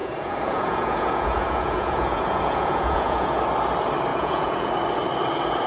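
Simulated diesel truck engine sound from a radio-controlled model Mercedes Actros tipper truck's onboard sound module, running steadily as the model truck drives off loaded; it grows louder about half a second in, with a low rumble soon after.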